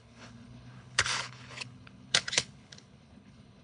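Plastic CD jewel case being handled: a click with a short scrape about a second in, then two quick clicks a little past halfway.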